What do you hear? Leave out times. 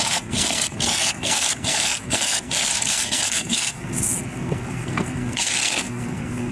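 Steel scraper cutting the inside of a spinning spalted gumbo limbo bowl on a wood lathe.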